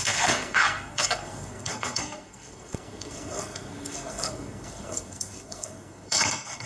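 Spatula stirring spaghetti with pancetta in a nonstick frying pan: a quick run of scraping, clattering strokes against the pan for the first two seconds or so, quieter stirring after, then a sharp clatter about six seconds in followed by a few more strokes.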